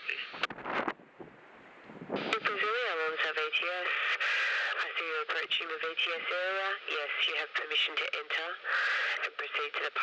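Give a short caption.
Marine VHF radio traffic on the pilots' channel, heard through a radio speaker.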